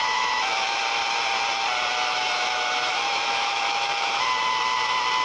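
Radio receiver putting out a steady hiss of static with high, steady whistling tones that step to a new pitch a few times, which the owner takes for sounds picked up from the galaxy.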